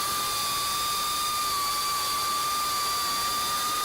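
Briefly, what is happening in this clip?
Motors and propellers of a GEPRC CineLog35 3.5-inch FPV drone, whining at a nearly steady pitch during cruise, with a strong rushing hiss of prop wash and wind, heard from on board.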